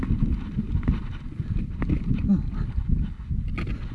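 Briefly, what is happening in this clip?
Mountain bike clattering over a rough stone track: a dense, irregular run of low knocks and rumble from the tyres striking rock and the bike shaking over it.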